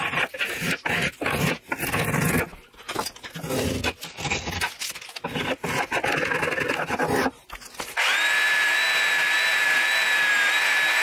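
Steel spokeshave cutting shavings from the edge of a maple paddle in a run of irregular scraping strokes. About seven and a half seconds in, it switches abruptly to a 3 x 21 inch belt sander running steadily with a high whine as it sands the maple.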